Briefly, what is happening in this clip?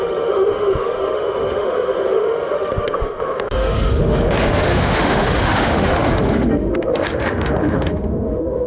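Pool water heard with the microphone under the surface: a steady muffled hum.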